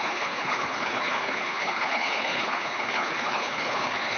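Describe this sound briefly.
Electric heat gun running steadily, its fan blowing a continuous rush of hot air.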